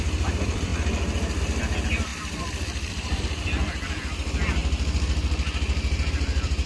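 A boat's engine running steadily under way, a fast low throb that eases off for about a second a couple of seconds in and then picks up again. Voices talk faintly over it, with a voice clearer near the end.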